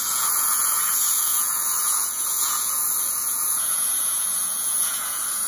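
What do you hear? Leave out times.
Dental handpiece and suction running together: a steady high-pitched hiss while the tooth surfaces between the teeth of a prepared molar are polished smooth.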